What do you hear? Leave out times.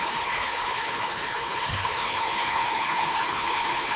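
Handheld hair dryer running steadily on a wet kitten, an even rush of air over a low motor hum.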